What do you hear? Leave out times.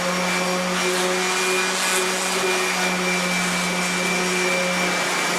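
A workshop electric motor running steadily: a loud, even rush with a low hum and a faint high whine under it.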